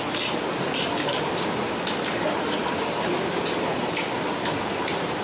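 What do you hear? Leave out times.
Eating with the hands from stainless steel plates.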